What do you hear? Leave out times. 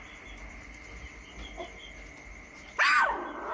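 A 20-day-old Rottweiler puppy giving about half a dozen scattered, high-pitched little barks, several sliding down in pitch.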